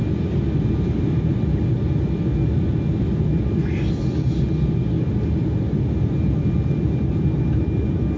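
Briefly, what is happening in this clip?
Steady cabin roar of an Embraer 175 twin-jet on descent: its two GE CF34-8E turbofans and the rush of air past the fuselage, heard from a window seat over the wing. A faint thin high hum runs through it.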